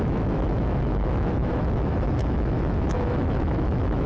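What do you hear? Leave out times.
Steady, loud roar inside the cabin of an Airbus A320-214 in flight, from its CFM56 engines and the airflow over the fuselage. A few faint ticks come through over the roar.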